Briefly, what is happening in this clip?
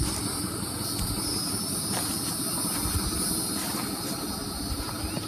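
Steady, unbroken high-pitched drone of a chorus of insects.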